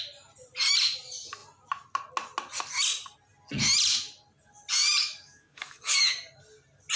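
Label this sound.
hill myna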